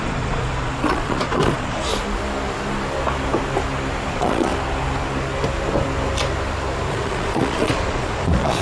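A steady low mechanical hum with a dozen or so irregular sharp clicks and taps scattered over it, the loudest about one and a half, four and a half and seven and a half seconds in.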